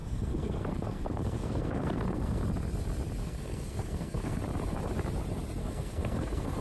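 Wind buffeting the microphone and water rushing and splashing past the hull of a motorboat under way, a loud continuous rough noise that swells about one and a half seconds in.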